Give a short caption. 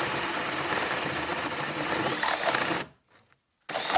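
Makita 12-volt brushed cordless drill driver turning a 1 1/8-inch spade bit through a wooden board, the motor running steadily under load and boring slowly on its low speed.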